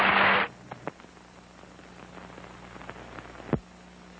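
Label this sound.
applause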